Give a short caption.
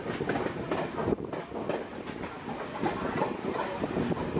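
MEMU electric multiple-unit train running, heard through an open coach doorway: a steady rushing noise with the wheels clattering over rail joints in irregular sharp clacks.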